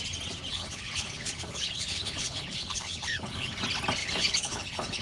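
A caged flock of budgerigars chattering: a steady, dense mix of short high chirps and squawks.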